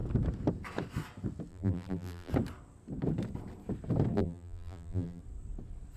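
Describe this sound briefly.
Corrugated metal roofing panel being handled on a roof: irregular knocks, thumps and flexing rattles as the sheet is carried and set down on wooden battens.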